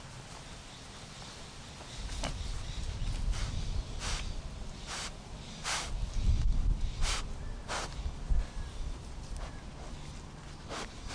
Hog in the House, Portsmouth, Portland, OR, USA - Hank in the House
My friend's wonderful pig, Hank, shuffling and scampering around her house and yard.
Sony PCM D50